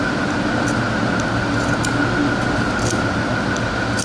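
Steady workshop hum, with a constant whine-like band over a low drone, and a few short, light ticks about once a second from handling at the workbench.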